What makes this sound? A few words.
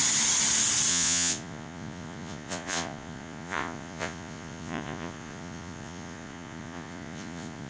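spray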